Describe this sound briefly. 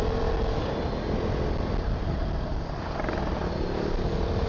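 KTM RC 200's single-cylinder engine running at road speed, its note rising and falling with the throttle several times, under a heavy low rush of wind on the microphone.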